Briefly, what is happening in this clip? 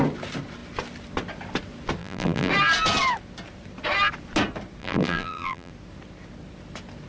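A cat meowing several times, the calls wavering and falling in pitch, between a few soft knocks.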